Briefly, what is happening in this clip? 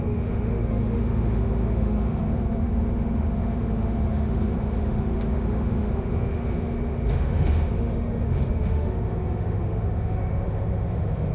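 Scania N230UD double-decker bus with its five-cylinder diesel engine and ZF automatic gearbox, heard from inside on the upper deck while under way. The engine is pulling with a heavy low rumble, its pitch slowly rising and falling as the bus gains speed and changes gear. A couple of short knocks come from the body over bumps.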